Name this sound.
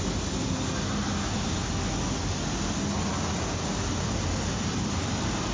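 compressed air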